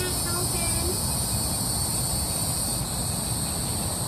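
Steady chorus of insects, a constant high-pitched buzzing that does not change.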